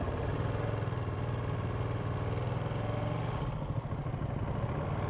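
Ducati Panigale V2 L-twin engine running at low, steady revs as the bike moves off at walking pace.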